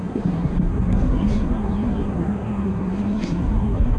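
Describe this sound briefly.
A few short bird calls over a steady outdoor background hiss.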